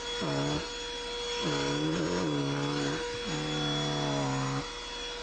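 Black & Decker cordless vacuum running with a steady whine as its head is pushed over a rug; the motor cuts off near the end.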